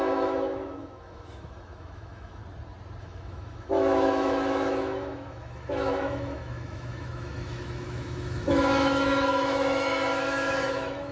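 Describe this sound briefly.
Chime horn of a CSX GE ET44AH diesel locomotive sounding the grade-crossing signal: long, long, short, long.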